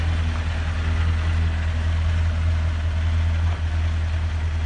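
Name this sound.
truck engine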